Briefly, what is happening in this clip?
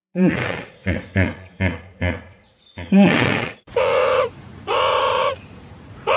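A hippopotamus giving a run of short grunts.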